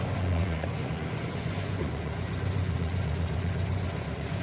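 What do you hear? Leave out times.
Jeepney engine idling steadily, a low even hum.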